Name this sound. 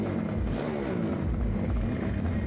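motorcycle engine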